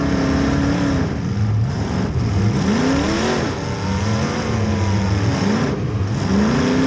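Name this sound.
car engine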